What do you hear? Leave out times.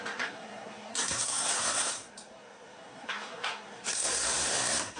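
MIG welder tack-welding a perforated steel grate into a sheet-steel box.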